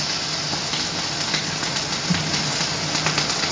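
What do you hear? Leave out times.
Surface noise of an old recording.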